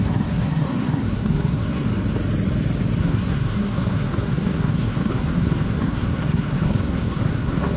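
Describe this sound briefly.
Several small portable engine-driven water pumps running steadily together, dewatering a cofferdam, with their discharge water gushing and splashing.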